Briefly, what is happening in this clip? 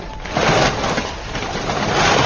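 Blades chopping at dry palmyra palm leaf stalks.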